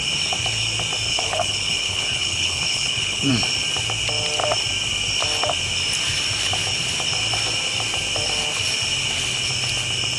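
Steady chorus of night insects, crickets, a continuous high-pitched trill, with faint short sounds now and then underneath.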